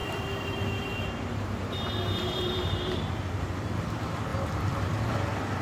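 Road traffic noise: a steady rumble, with a thin high-pitched squeal at the start and again for about a second from one and a half seconds in.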